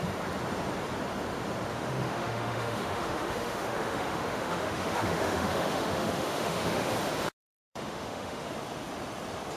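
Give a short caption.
Large wave-pool waves breaking: a steady rush of churning, crashing water.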